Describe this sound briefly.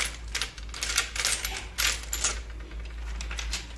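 Miniature ceramic vases and pots clinking against one another as they are picked through in a pile.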